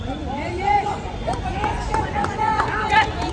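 Players and spectators shouting and calling over one another during a kho-kho match, with loud shouts about one second and three seconds in, over a steady low rumble.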